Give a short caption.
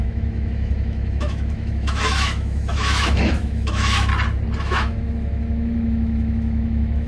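Stiff sweeping brush scraping across gritty stone and dust in about ten separate strokes, over a small engine running steadily.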